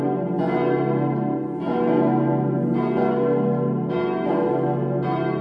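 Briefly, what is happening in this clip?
Cast-steel church bells from 1922, tuned B, D, E and F-sharp, ringing together in a peal.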